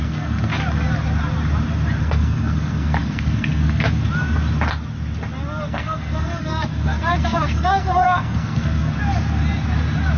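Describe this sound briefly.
Players' voices calling across an outdoor football pitch over a steady low rumble.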